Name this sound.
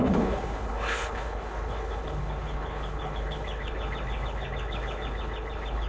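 wood slab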